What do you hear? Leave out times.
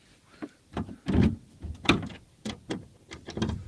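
Phillips screwdriver driving a screw into a plastic TV back plate: a few faint ticks.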